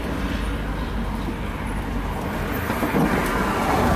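Steady road and engine noise inside the cabin of a moving car, growing a little louder near the end.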